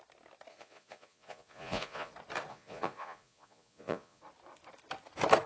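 Clear plastic blister tray and film packaging being handled and pulled open, with irregular crinkling and crackling that is loudest about five seconds in.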